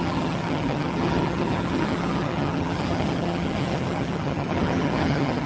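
Steady din of a metalworking shop floor with CNC machines running: a constant mechanical noise with a low hum under it, level throughout.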